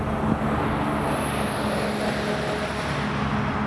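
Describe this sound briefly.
Boeing 737-300's two CFM56-3 turbofan engines at takeoff thrust as the jet accelerates down the runway.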